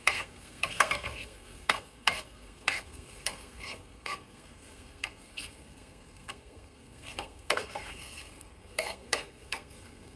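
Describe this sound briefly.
A metal spoon stirring diced tomatoes, garlic and onion in a square copper-coloured frying pan, scraping and clicking irregularly against the pan, over the faint steady sizzle of the vegetables frying in oil.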